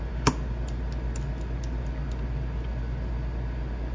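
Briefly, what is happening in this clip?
Light metallic clicks and ticks of a precision Torx screwdriver working the tiny screws of a laptop's Wi-Fi antenna bracket.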